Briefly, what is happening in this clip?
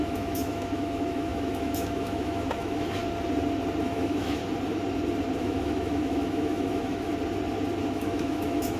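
Hynade PLC-50DP plasma cutter sitting powered on, its cooling fan running with a steady hum and a constant tone, with a few light clicks and taps of the torch and square against the steel. No cutting arc is heard: the air supply is shut off, so the machine will not even fire its pilot arc.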